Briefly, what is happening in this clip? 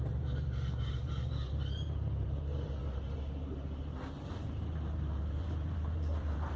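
Steady low drone of a running engine.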